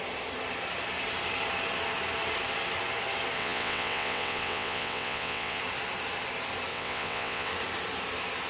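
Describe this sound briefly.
Hoover React Powered Reach upright vacuum cleaner running steadily as it is pushed over a tile floor: an even suction rush with a thin, steady high whine above it.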